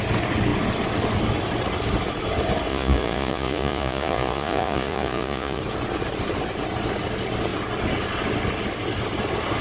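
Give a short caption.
Fire truck's diesel engine running steadily at idle, a low hum under a haze of outdoor noise.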